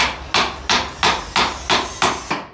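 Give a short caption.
Wooden mallet striking a carving chisel into a wooden kündekari panel.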